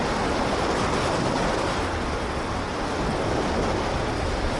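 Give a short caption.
Ocean surf.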